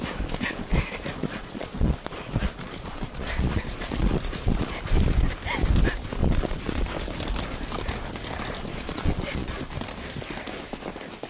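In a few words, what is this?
horse hooves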